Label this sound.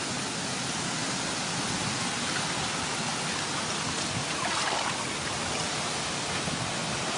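monkey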